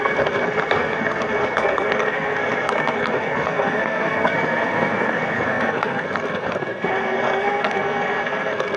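Small dirt bike engine running at a steady speed, a buzzing drone with scattered ticks and rattles and one sharp click about six seconds in; its note shifts a little about seven seconds in.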